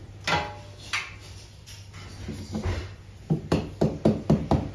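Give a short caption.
A hammer tapping quickly at a plastered wall corner to chip away the plaster and corner strip.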